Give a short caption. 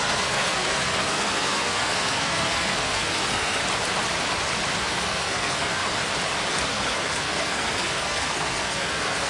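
Steady, even rain-like hiss.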